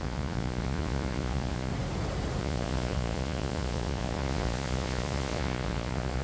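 Swollen, muddy floodwater rushing over rocks beneath a bridge: a steady, even rush of water, with a low steady hum underneath.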